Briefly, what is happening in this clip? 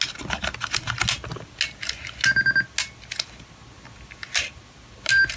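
Small irregular clicks, taps and knocks of hands and tools working on the parts of an opened cassette Walkman.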